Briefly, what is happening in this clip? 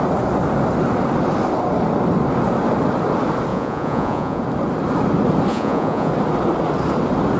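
Harbour ambience with ships under way: a steady, dense rumble of engines and water noise.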